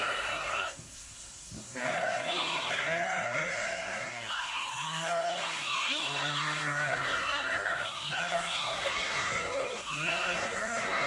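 A flock of ewes and lambs bleating all at once, many calls overlapping at lower and higher pitches, with a short lull about half a second in: ewes and lambs calling to find each other after being let back together.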